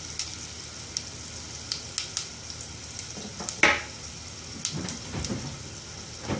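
Garlic, curry leaves and mustard and cumin seeds sizzling in hot oil in a small nonstick saucepan, with scattered sharp crackles and pops of the tempering; the loudest pop comes about three and a half seconds in.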